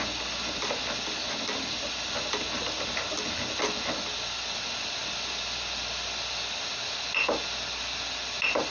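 Rotary control knob on a LulzBot TAZ 6 3D printer's LCD controller being turned, ticking softly through its detents for the first few seconds. Near the end it is pressed three times with sharp clicks.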